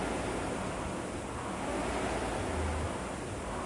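Air-resistance rowing machine, its fan flywheel whooshing in a steady rhythm that swells with each drive stroke about every two seconds.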